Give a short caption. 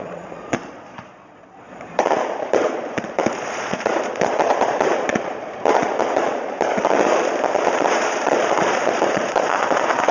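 Fireworks display.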